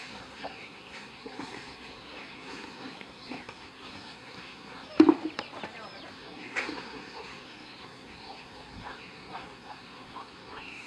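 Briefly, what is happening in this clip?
Young chickens clucking in short, scattered calls while they forage.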